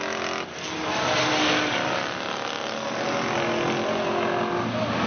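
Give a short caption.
Engines of a pack of enduro stock cars racing on an oval track, several running at once, their pitches rising and falling as the cars accelerate and pass.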